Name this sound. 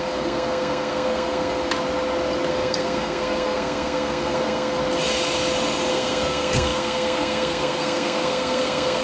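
welding arc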